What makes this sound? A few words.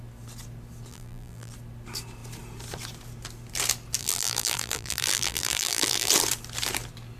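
card pack wrapper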